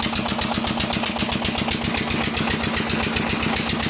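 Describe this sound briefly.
A 24 hp pump engine driving an 8-inch water pump runs steadily with a rapid, even firing beat, having just been hand-cranked into life.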